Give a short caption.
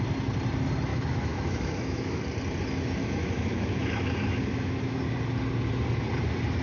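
Ashok Leyland buses driving slowly past with their engines running, over general road traffic.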